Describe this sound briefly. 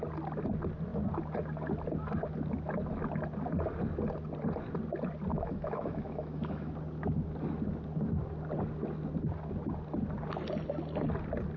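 Double-bladed paddle strokes splashing and water slapping against the plastic hull of a sit-on-top kayak, picked up close from the bow, with a steady low hum underneath.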